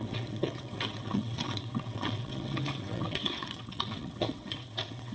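Footsteps crunching on track ballast and ties, about two steps a second, over a steady low hum.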